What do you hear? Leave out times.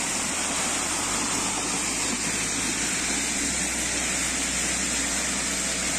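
Mobile trommel screen running: a steady rushing rattle of dark granular material tumbling in the rotating drum and pouring off the conveyor belts, over a low machine drone that shifts up and down in pitch a few times.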